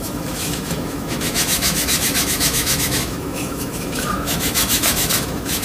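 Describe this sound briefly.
A thin wooden plate rubbed back and forth on sandpaper, faint quick scraping strokes in three bouts. Its tip is being sanded to a slight point so it will press snugly into a slot in the base.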